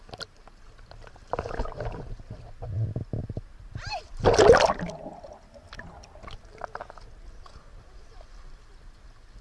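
Sea water splashing and sloshing around a camera held at the surface, in irregular bursts, with the loudest splash about halfway through as the camera goes under; after that, quieter muffled gurgling.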